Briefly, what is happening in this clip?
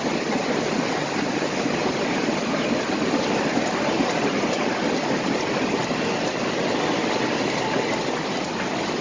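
Roland RFK3B sheetfed offset printing press running, a loud steady mechanical din.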